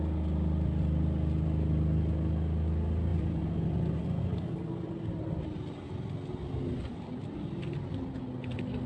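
Engine and road noise of a moving vehicle heard from inside the cabin: a steady low hum that drops away about halfway through, leaving a lighter, wavering rumble.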